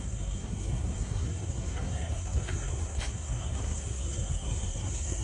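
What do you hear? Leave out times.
Steady low rumble of wind on the microphone.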